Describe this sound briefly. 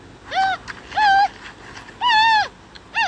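Giant panda calling over and over.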